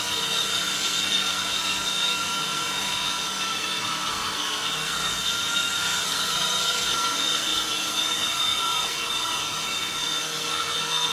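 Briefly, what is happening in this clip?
Small two-channel coaxial RC toy helicopter hovering: a steady high whine from its tiny electric motors and spinning rotors. The pitch dips and recovers slightly a few times as the throttle is worked.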